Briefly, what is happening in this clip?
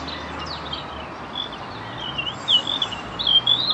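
Birds chirping over a steady background hiss.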